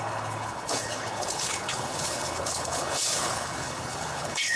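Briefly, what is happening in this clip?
A few sharp knocks and clicks over a steady hiss.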